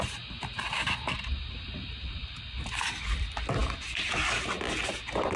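Pages of a hardcover picture book being turned and handled: soft paper rustling with a few sharp taps, the loudest about three and a half seconds in, and a short burst of rustling near the end.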